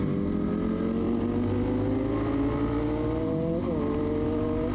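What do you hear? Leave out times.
A trail motorcycle's engine, heard from the bike itself while riding.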